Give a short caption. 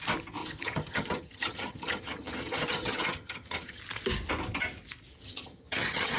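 A screwdriver clicking and scraping against plastic clips and the sheet-steel chassis of a Dell Optiplex 7080 while freeing its power switch: a run of small irregular clicks.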